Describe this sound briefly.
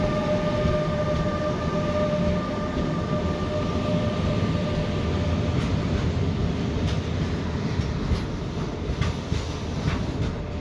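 Freight train passing close by at speed.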